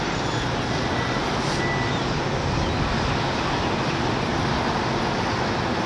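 Steady, even outdoor rushing noise heard from high above the beach and city, with no distinct events in it.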